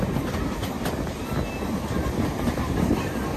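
Heritage railway carriage running along the track: a steady low rumble with scattered clicks and clatter from the wheels on the rails.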